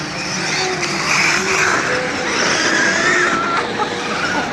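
Several electric radio-controlled trucks driving on snow: a whine of electric motors rising and falling in pitch as they speed up and slow down, over the hiss of tyres churning through snow.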